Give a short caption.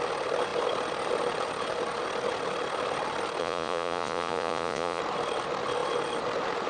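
Metal lathe turning the outside of a 108 mm steel drill pipe, the cutting tool taking a steady cut along it. Its running is even and unbroken, with a constant hum under the cutting noise.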